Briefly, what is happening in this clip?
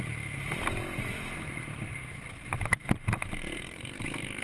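Motocross bike engine heard from the bike itself, revving up and down with the throttle as it is ridden hard round a dirt track. The engine briefly eases off a couple of times, with scattered knocks and clatter from the bike over the bumps.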